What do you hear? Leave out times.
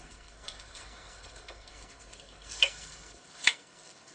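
Scattered clinks and clatters of small hard objects being handled and set down.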